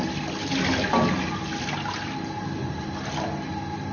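Water poured into a pot of fried masala, splashing and gushing. It starts suddenly and tails off after about two seconds.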